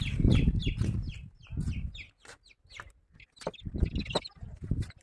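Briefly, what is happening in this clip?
Domestic fowl clucking.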